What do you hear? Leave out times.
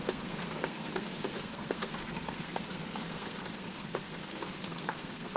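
Steady rain falling.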